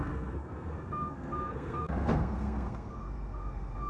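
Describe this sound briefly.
Diesel engines of a Shantui crawler bulldozer and dump trucks running under load while the dozer pushes dirt.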